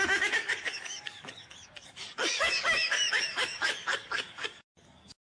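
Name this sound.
laughter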